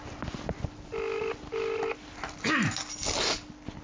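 British-style telephone ringing tone heard down the line while the call waits to be answered: a double ring of two short buzzes about a second in, and the next double ring beginning near the end. Between them comes a brief, louder noisy sound with a falling pitch, which is the loudest thing heard.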